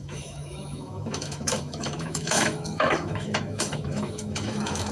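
Handling of rawhide shadow puppets: a few sharp clicks and knocks with some clatter as puppets are moved and taken up, the loudest two about half a second apart in the middle.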